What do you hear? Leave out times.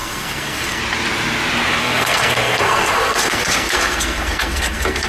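Small metal clinks and taps of bolts, washers and a nut being handled and fitted to light-bar mounting brackets on a truck bumper.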